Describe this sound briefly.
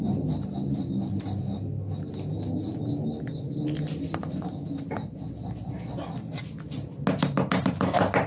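Hands working a platform high-heel shoe: rubbing, scratching and handling noises of the upper and sole.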